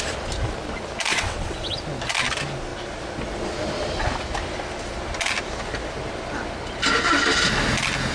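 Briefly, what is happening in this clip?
Vehicle engines running at idle, a steady low rumble, with low voices and scattered sharp clicks.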